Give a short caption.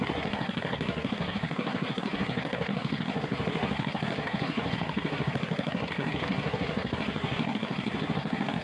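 Ryu small single-cylinder petrol engine running steadily at an even speed, with its carburettor reset to standard settings.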